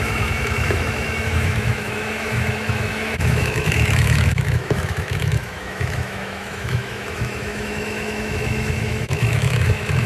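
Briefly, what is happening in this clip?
Electric hand mixer running steadily, its beaters churning eggs into creamed margarine and sugar in a glass bowl.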